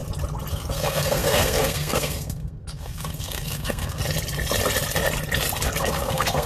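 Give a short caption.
Red-hot 5160 spring-steel knife blade quenched in oil: loud sizzling and bubbling that slowly eases, with scattered pops, as the blade hardens.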